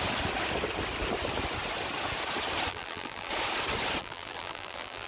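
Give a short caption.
Steady rushing of water, an even hiss.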